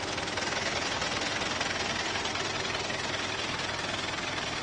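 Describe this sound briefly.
Mobile crane's engine running steadily while the crane lowers a heavy screw conveyor on its hook.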